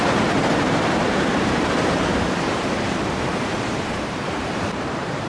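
Rough sea surf: a wave breaking on the rocks, its rush swelling in the first second and then slowly ebbing away. A brief click comes near the end.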